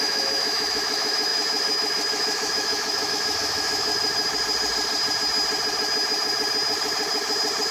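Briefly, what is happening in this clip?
GX-E-CS2 electric high-pressure piston compressor running steadily as it fills a PCP air rifle's reservoir with compressed air toward 2500 psi: a fast, even chugging with a steady high whine over it.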